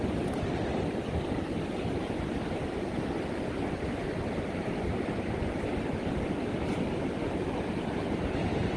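Ocean surf breaking on the beach, mixed with wind buffeting the microphone: a steady, low rushing noise.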